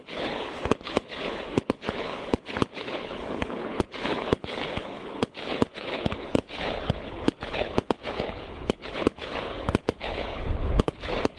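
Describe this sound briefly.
Fireworks display: fountains hissing and crackling, with a rapid, irregular string of sharp bangs from aerial bursts.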